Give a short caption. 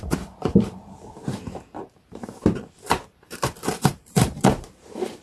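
Perforated tear strip on a cardboard toy box being ripped open by hand: an irregular run of short, sharp rips and snaps as the card gives along the perforation.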